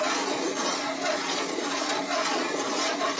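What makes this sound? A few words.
spoon and pot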